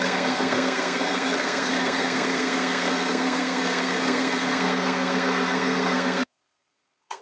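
Electric motor-driven sanding drum running with a steady hum while a steel blade edge is pressed against the spinning abrasive sleeve, giving a steady grinding hiss. It cuts off abruptly about six and a half seconds in, and after a short silence another small motor-driven grinder is heard running.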